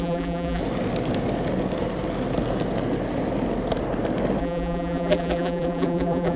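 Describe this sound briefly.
HO-scale model tram running along its track: the steady whir of its small electric motor and gearing with wheels rolling on the rails, and occasional light clicks.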